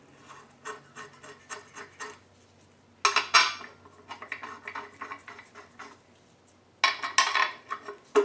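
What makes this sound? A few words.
bolts and tool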